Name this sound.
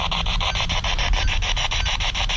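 spirit box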